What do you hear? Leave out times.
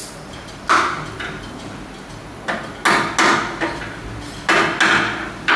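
Hammer blows at an aluminium window frame being fitted, sharp strikes with a short metallic ring.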